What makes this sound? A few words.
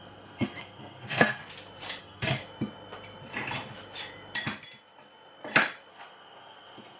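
dishes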